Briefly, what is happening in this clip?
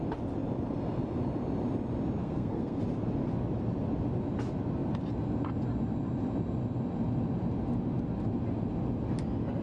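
Steady cabin roar inside a Boeing 737 MAX 8 in flight on approach: engine and airflow noise with a steady low hum and a few faint ticks scattered through it.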